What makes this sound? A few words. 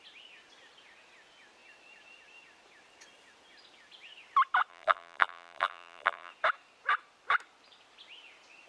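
wild turkey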